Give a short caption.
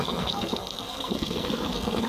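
Underwater ambience of a dive.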